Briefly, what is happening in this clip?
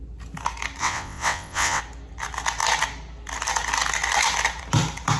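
Qiyi MS 2x2 speedcube turned fast during a speed solve: quick, irregular plastic clicking of its layers snapping round.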